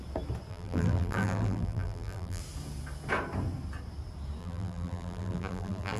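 Cattle shifting about in a metal livestock trailer: a few sharp knocks and clangs of metal, the loudest about half a second in, over a steady low hum.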